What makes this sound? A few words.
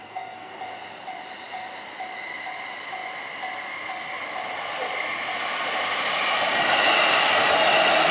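train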